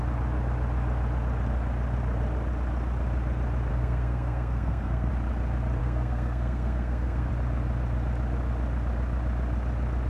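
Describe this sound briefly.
Engine running steadily with a constant low drone.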